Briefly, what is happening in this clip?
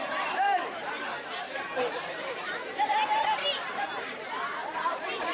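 Crowd chattering and shouting all at once, with a few louder calls rising above the babble.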